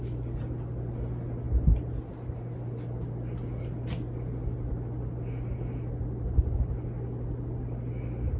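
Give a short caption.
Hunter 2nd Century Original ceiling fan running with four blades: a steady motor hum over the rush of moving air, with occasional short low thumps.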